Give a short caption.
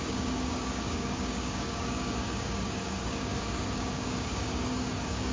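Steady hiss and hum of a 2023 Siemens LRV4 light rail car's ventilation and onboard equipment, heard inside the passenger cabin while the car stands still. A few steady tones sit over the even rushing noise.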